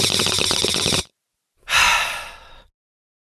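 A person taking a hit of marijuana smoke: a crackling, bubbling draw lasting about two seconds, then a breathy exhale that trails off.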